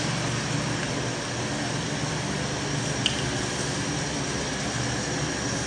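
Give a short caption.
Truck bed coating being sprayed from an air spray gun.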